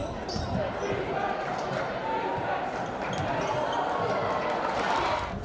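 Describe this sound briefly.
Basketball dribbled and bouncing on a hardwood gym floor during a game, with voices from the players and crowd calling out over the hall's din.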